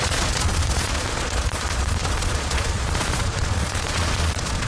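Steady hiss with a low rumble underneath, broken by many irregular faint crackles and clicks.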